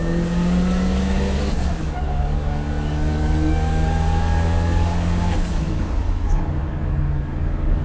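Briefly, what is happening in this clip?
Toyota AE86 Corolla's four-cylinder engine accelerating through the gears, heard from inside the cabin: the pitch climbs in each gear and drops at each of about four upshifts.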